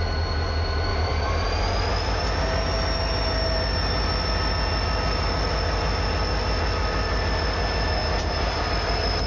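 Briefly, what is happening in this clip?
Union Pacific diesel locomotive rumbling steadily as it rolls past up close.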